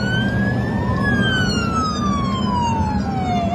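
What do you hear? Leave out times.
Police siren sounding a slow wail.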